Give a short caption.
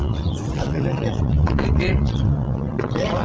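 Frontón rally.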